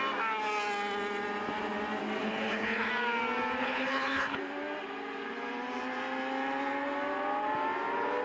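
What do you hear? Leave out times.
Racing motorcycle engines at high revs on a circuit. The pitch climbs through the gears and drops on braking, with two short rev blips on downshifts.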